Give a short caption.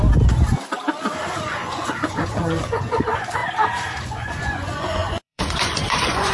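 Gamefowl roosters and hens clucking and crowing.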